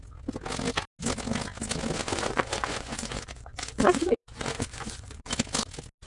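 Paper sheets, stencils and plastic-packaged craft supplies rustling and crinkling in small, irregular handling noises as they are picked up and laid down on a table.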